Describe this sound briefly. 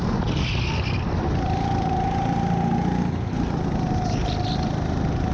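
Racing kart engine running at speed, its pitch dropping into the corners and climbing again on the straights, over a dense, loud low rumble.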